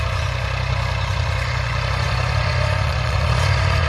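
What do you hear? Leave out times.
Massey Ferguson 260 tractor's diesel engine running steadily under load as it pulls a 16-plate disc harrow through the soil.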